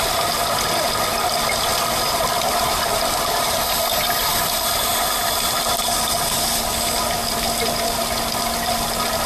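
Underwater ambience recorded on a diving camera: a steady low hum with even background noise and faint scattered clicks.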